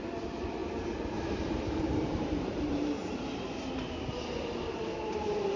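London Underground train running, its electric traction motors whining over the wheel and tunnel rumble, the whine gliding in pitch and sliding downward, loudest near the end.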